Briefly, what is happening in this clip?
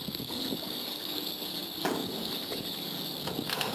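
Hand-cranked ratchet winch on a boat's davit clicking rapidly as it is wound to hoist a rescue basket out of the water.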